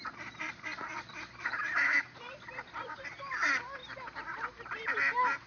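Birds calling at a pond: a series of short, pitched calls, loudest about one and a half, three and a half and five seconds in, from the ducks and flamingos gathered there.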